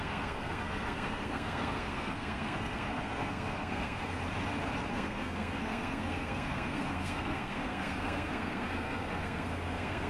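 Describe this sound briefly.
Interior of an R143 subway car running at speed through a tunnel: a loud, steady rumble of wheels on rail and car noise, with a faint high whine now and then.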